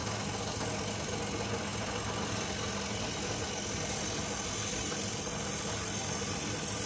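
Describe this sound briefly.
Wood lathe running with a turning tool cutting a spinning square hardwood blank, a steady hum under a rough cutting noise.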